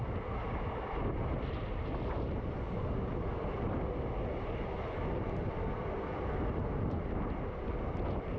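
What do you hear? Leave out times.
Passenger train running along the track, a steady loud rumble and rush heard from the open doorway of a coach.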